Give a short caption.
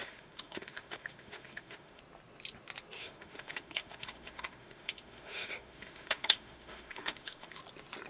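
Close-miked wet chewing of soft creamy pasta noodles, with many small mouth clicks and light taps of chopsticks against a ceramic bowl.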